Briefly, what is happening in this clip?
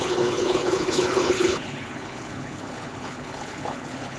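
Two wooden spatulas stir and toss farfalle and spinach through a creamy sauce in a frying pan, with a few sharp knocks of wood on the pan over a steady low sizzle.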